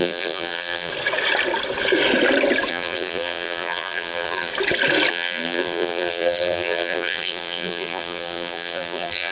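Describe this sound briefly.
Underwater water noise heard with the microphone submerged: muffled sloshing and bubbling.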